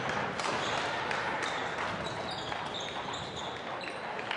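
Badminton play in a sports hall: scattered sharp hits and, from about halfway through, short high squeaks of shoes on the court, over the hall's steady background noise.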